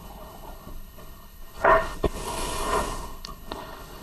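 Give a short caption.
A thin stick pushing orchid bark pieces in among the roots inside a glass pot.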